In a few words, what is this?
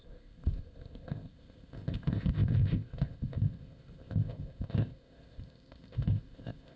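knocking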